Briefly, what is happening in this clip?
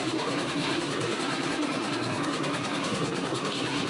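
Lift concrete mixer running steadily, its engine and turning drum making a continuous mechanical drone, with a few short clatters as pans of stone aggregate are tipped into the drum.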